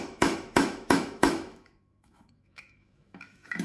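A steel hammer strikes five times, about three blows a second, on a shotgun shell hull used as a buffer. The blows drive a glass marble into a brass shotgun-shell head to flare it open. The hammering stops about two seconds in, and a few light handling knocks follow near the end.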